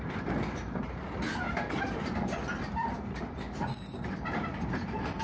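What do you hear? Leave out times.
Hitachi EX120 excavator's diesel engine running under load as its steel tracks clank and grind down a low-loader trailer's steel ramp onto the ground.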